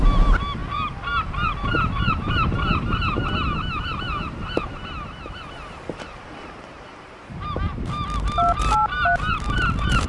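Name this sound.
bird flock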